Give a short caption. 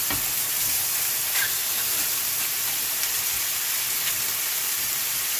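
Button mushrooms sizzling in butter in a stainless steel frying pan as they begin to brown, stirred with a wooden spoon that now and then clicks and scrapes against the pan.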